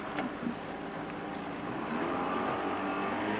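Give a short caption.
Motorboat engine running at speed while towing a water skier.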